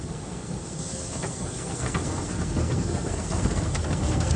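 Automatic tunnel car wash spraying water and soap over the car, heard from inside the cabin. A steady rushing spray and low rumble that grows louder about halfway through.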